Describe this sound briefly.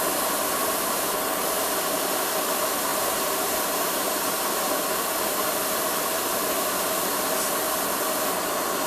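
Hot air rework station blowing: a steady hiss with a faint whine, as capacitors are reflowed onto the graphics card board.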